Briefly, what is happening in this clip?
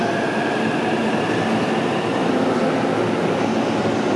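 JR Tokaido Line electric commuter train pulling out of the platform, its running noise carrying faint whining tones that slowly rise in pitch as it gathers speed.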